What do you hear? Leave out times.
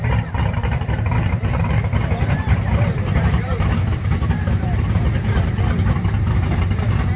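Drag race car engine at full throttle pulling away.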